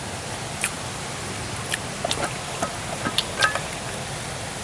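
Steady rush of a rocky mountain stream, with a scatter of small clicks and taps from picnic things being handled: cups, containers and a thermos.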